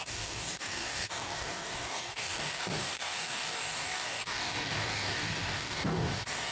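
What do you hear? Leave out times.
Band sawmill blade ripping lengthwise through a rotten Johar log, a steady hissing rasp with water running onto the blade. A few short sharp knocks come through.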